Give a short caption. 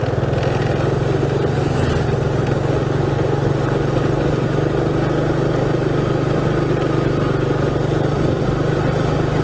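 Motorcycle engine running steadily at an even pitch.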